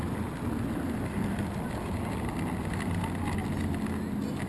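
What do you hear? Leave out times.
City street traffic.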